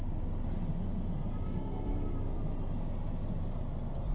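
Deep bass from a car audio system played very loud, a continuous low rumble that steps up again near the end.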